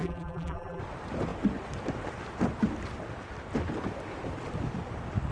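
Wind buffeting the microphone over the wash of sea waves, with a few short sharp knocks about one and a half and two and a half seconds in.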